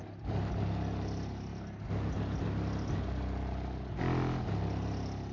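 Car audio subwoofers in the trunk of a sedan playing the deep bass line of a rap track, heard from outside the car: long low bass notes, each held a second or two before the next one starts.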